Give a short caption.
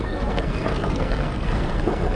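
Four-wheel-drive vehicle driving, a steady engine and road rumble heard from inside the cabin.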